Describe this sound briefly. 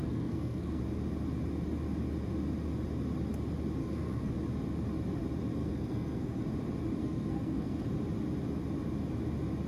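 Steady cabin drone of a Boeing 737-700 in flight: the CFM56-7B turbofan engines and the rush of air past the fuselage, heard from inside the cabin as a loud, even, low rumble with a steady deep hum beneath it.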